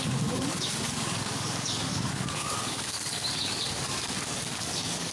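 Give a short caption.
Outdoor background hiss in wet foliage.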